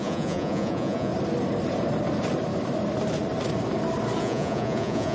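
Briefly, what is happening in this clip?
Steady rumble of a moving vehicle's engine and road noise in city traffic.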